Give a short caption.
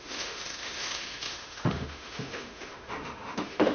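Polystyrene packing peanuts rustling and scraping against a plastic enclosure as they are brushed off it.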